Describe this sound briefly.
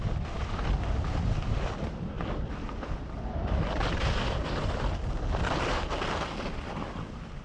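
Wind buffeting a GoPro microphone during a fast ski run, with skis scraping over hard-packed snow in short rasps.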